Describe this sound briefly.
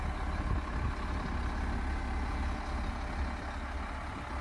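Heavy diesel engines of SD300N wheel loaders running and working with a steady low rumble.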